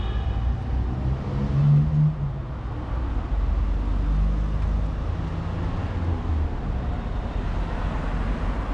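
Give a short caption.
Street ambience of city traffic: cars passing over a steady low rumble.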